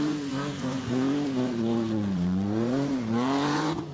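BMW 1 Series rally car's engine revving hard at full load, its pitch rising and falling as the throttle comes on and off through a gravel corner. A brief break near the end, after which the engine note carries on.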